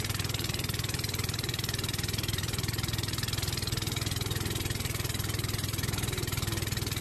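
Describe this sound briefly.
Wooden longtail boat's engine running steadily under way, a constant low hum, with the rush of water along the hull.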